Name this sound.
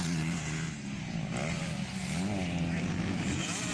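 dirt bike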